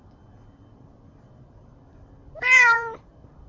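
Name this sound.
cat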